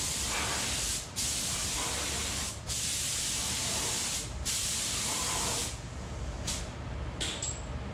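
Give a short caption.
Air-fed paint spray gun hissing as it sprays a coat of automotive paint. The hiss comes in long passes with short breaks where the trigger is let go, and ends with a few short bursts.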